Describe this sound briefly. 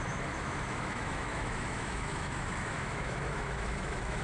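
City road traffic.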